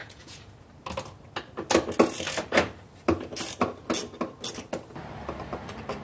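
Ratchet wrench with a 10 mm socket clicking in irregular runs as it backs out a screw, from about half a second in until about four and a half seconds in.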